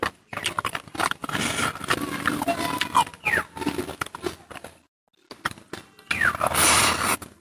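Close-miked hand-eating sounds: fingers squishing and mixing rice with chicken curry on a plate in short irregular wet clicks, with chewing. A longer, louder burst comes about six and a half seconds in.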